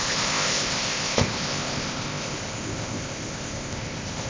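Chicken pieces sizzling steadily in a large iron wok, with one sharp metallic knock about one and a half seconds in.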